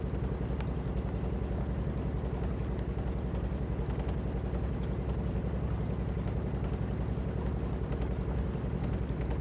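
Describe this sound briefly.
The small gasoline engine of a Mokai motorized kayak running steadily, a constant drone with a fast, even flutter.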